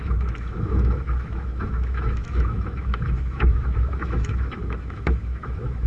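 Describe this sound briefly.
Kayak paddle blades striking and pulling through lake water beside a K1 sprint kayak, close to the hull, with wind rumbling on the microphone.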